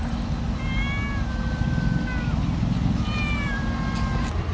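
Domestic cat meowing twice: a long drawn-out meow about a second in, and a shorter one about three seconds in.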